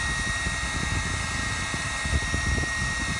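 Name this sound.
hair dryer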